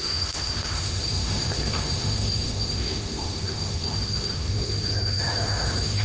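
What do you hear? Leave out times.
Steady high-pitched chirring of insects.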